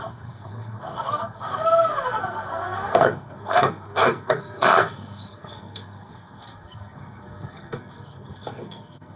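Cordless drill-driver heard from a distance, worked on the screws of a pergola bracket: a motor whine that rises and falls in pitch as the trigger is squeezed, then four short bursts.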